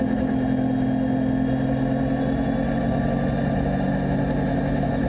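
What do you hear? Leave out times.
Porsche 911 GT3 R race car's flat-six engine heard from inside the cockpit, running steadily at moderate revs.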